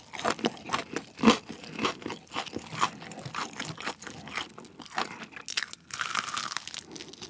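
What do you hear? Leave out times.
Close-miked crunching and chewing of a fried chicken wing coated in spicy cheese seasoning powder.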